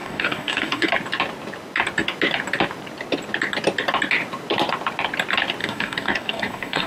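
Typing on a computer keyboard: quick runs of keystroke clicks with short pauses between them.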